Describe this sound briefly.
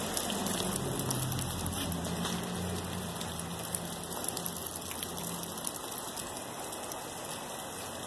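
Falling wet snow making a steady rain-like noise with many small ticks, the wet flakes landing and melting.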